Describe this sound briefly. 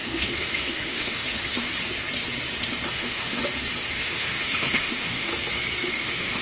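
Bathroom sink tap running steadily, water splashing into the basin as hands are washed under it.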